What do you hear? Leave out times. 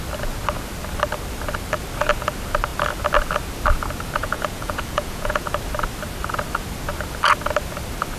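Continuous scratchy rustling and crackling from a body-worn action camera rubbing against the wearer's gear.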